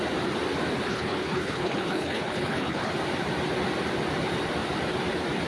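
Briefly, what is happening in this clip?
A row of comber machines running in a textile mill.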